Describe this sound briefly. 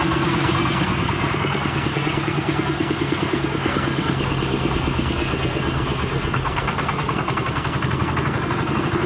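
A concrete mixer's 10 HP diesel engine running steadily with a fast, even beat of firing strokes, belt-driving the mixer.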